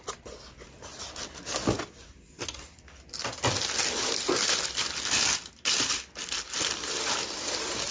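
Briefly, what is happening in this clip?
Paper crinkling and rustling as shoes are lifted out of the wrapping paper in a cardboard shoebox, with several short sharp knocks of the box and shoes being handled.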